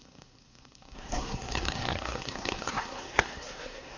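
Lecture-hall room noise that comes up suddenly about a second in: a murmur of voices with scattered knocks and clicks, the sharpest near the end.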